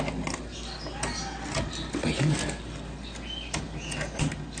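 Irregular light clicks and knocks, with a faint low hum underneath.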